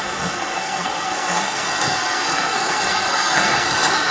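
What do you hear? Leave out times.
Steam locomotive letting off steam: a steady hiss that grows slightly louder, over an irregular low rumble.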